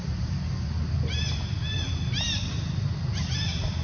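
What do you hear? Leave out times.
Repeated short, high animal calls, each rising and falling in pitch, coming in small runs, over a steady low hum.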